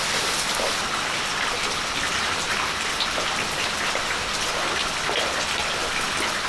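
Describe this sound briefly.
Pickle masala of pearl onions, spice powders and curry leaves sizzling and crackling steadily in hot oil in a metal pan.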